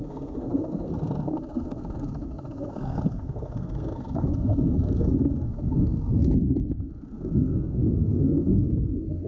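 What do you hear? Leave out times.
Muffled underwater rumble and sloshing of water stirred by a swimmer, heard through an action camera's microphone held under the surface of a swimming pool.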